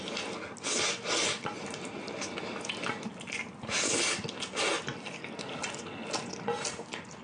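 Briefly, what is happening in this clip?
A person slurping and gulping leftover liquid straight from the rim of a large pot tipped to the mouth.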